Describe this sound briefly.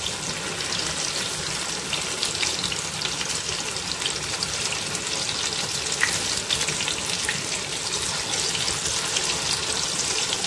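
Whole stuffed small brinjals shallow-frying in hot mustard oil in a kadhai: a steady sizzle with dense, fine crackling pops.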